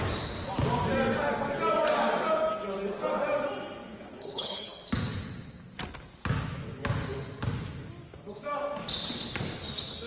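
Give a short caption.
Indoor basketball game: the ball bouncing on the court floor, sneakers squeaking and players calling out, echoing in a large sports hall.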